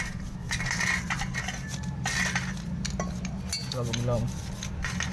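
Light metallic clinks, taps and scrapes of tools and steel bike parts being handled, irregular and short, over a steady low hum.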